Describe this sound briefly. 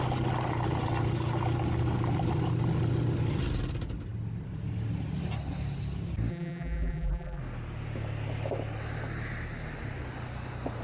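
Vehicle engine and tyre noise heard from under the body while driving.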